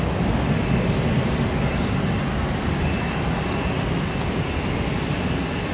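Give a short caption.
Jet noise from an Embraer 190's twin CF34-10E turbofan engines at take-off power, heard from the ground as a low rumble while the airliner climbs away.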